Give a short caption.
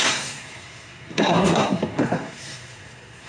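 Handling noise from tools and parts on a laptop display assembly.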